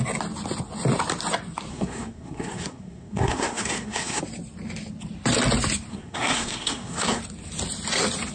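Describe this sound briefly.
Hands opening a cardboard box.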